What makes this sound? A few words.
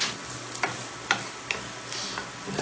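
frying pan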